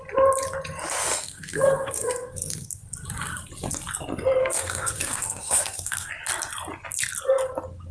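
Close-up eating sounds: chewing, lip smacking and wet squishing as chicken in green masala gravy and dosa are eaten with the fingers. Short whine-like tones recur every few seconds.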